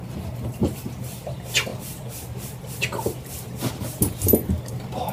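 Shepherd puppy playing: a few faint, short high-pitched dog sounds, about two and three seconds in, among light scuffling.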